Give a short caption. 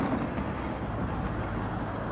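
Steady road traffic noise: a continuous, even rush of passing vehicles with no single event standing out.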